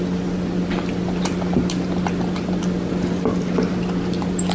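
A white-faced capuchin monkey chewing and handling pieces of cooked chicken: faint scattered clicks and smacks over a steady low hum, with a short cluster of high-pitched squeaks near the end.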